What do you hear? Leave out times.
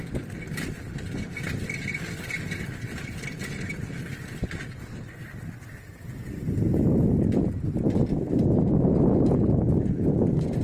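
Wind buffeting the microphone of a moving handheld phone.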